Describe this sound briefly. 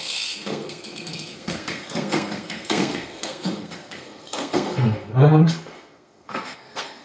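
Bicycle drivetrain turned by hand.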